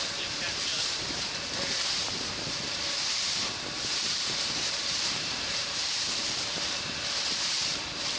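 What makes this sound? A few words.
wind noise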